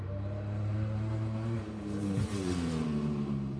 West Kingsdown, UK - World Superbikes 2002 ... Qual ...
World Superbikes 2002 ... Qual ... one point stereo mic to minidisk ...
Longfield, UK, 27 July 2002, 11:00